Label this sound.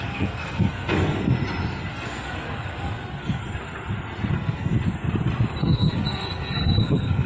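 freight train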